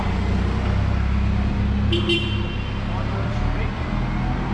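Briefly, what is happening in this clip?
Gasoline four-cylinder engine of a Toyota 7FGU25 forklift running as the truck drives around, its engine speed rising and falling.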